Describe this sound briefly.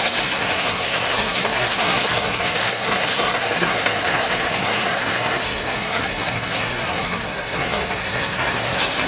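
Union Pacific 844, a 4-8-4 steam locomotive, running at speed with its train, heard from a car pacing alongside.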